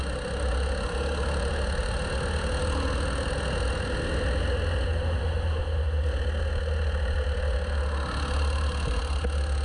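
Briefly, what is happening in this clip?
Go-kart engine running steadily as the kart laps the track, heard close up from the kart's own onboard camera, with a heavy low rumble throughout.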